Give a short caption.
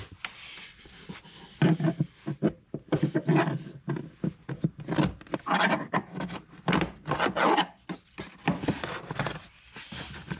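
Plastic clips and push pins being pried out of a 1999 Honda Civic's passenger-side plastic kick panel, and the panel pulled loose: irregular clicks, snaps and scraping that come and go.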